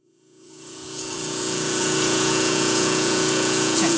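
Motor-driven grinding wheel running as a speckled trout otolith is ground down to a flat surface. It fades in over the first two seconds, then holds a steady hum with an even hiss.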